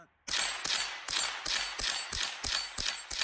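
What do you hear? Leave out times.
Marlin Model 60 semi-automatic .22 LR rifle fired in rapid succession.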